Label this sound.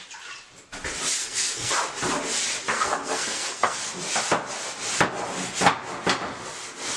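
scrubbing brush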